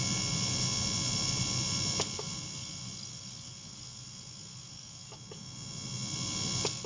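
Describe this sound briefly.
A small water-circulation pump hums steadily under a high-pitched whine of several steady tones from the ultrasonic transducer.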